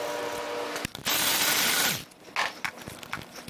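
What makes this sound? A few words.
power tool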